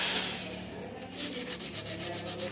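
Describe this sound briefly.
Abrasive block rubbed back and forth across the contact disc of a forklift starter solenoid plunger: a run of short scraping strokes.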